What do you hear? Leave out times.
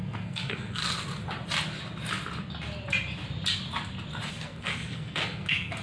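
Close-up eating sounds: irregular crisp crunches and wet mouth sounds of a person chewing food, over a steady low hum.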